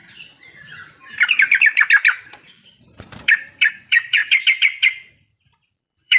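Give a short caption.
Yellow-vented bulbul (trucukan) singing.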